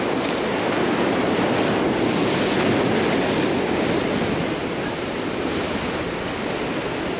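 Ocean surf breaking and washing over jetty rocks in a continuous rush, swelling a little about two and a half seconds in and then easing off.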